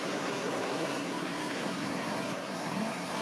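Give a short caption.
Ocean surf.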